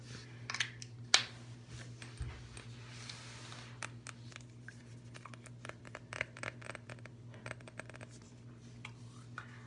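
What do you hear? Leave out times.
Fingernails tapping and scratching on a glass perfume bottle: a run of light, uneven clicks.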